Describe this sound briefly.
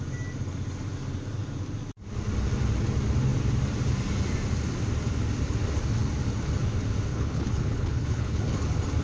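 Heavy diesel truck engine running under load as the truck climbs a steep ghat road, a steady low drone.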